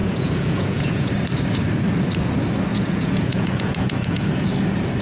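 A cat eating kibble and wet food from a plastic tray while a plastic spoon works the food in: small sharp clicks, with a quick even run of about seven a second around the middle, over a steady low hum.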